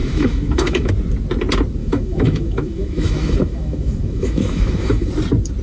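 Electric arc welding: the arc crackling and sputtering in irregular sharp clicks and short hissing spurts.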